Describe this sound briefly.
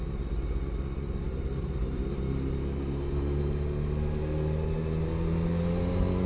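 Honda CBR400RR (NC23) 400cc inline-four engine heard from the rider's helmet.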